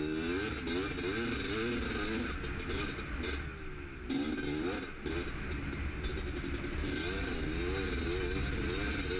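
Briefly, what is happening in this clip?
1987 Honda TRX250R's single-cylinder two-stroke engine running under way, its pitch rising and falling with the throttle.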